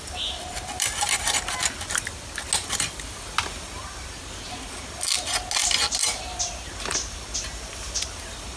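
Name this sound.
knife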